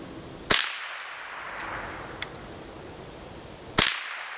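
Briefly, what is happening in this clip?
Savage Model 64F semi-automatic .22 LR rifle firing CCI Mini Mag rounds.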